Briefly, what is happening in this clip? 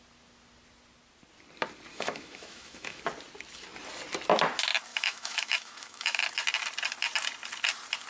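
Hands handling a car's taillight wiring harness: scattered clicks, taps and rustles of wires and plastic connectors.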